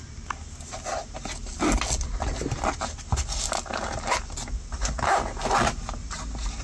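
A black nylon zippered knife pouch being handled and unzipped, in short scattered rustles and scrapes with a few light clicks, the loudest a little over five seconds in.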